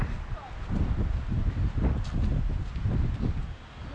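Wind buffeting the microphone: an uneven, gusting rumble, with faint voices underneath.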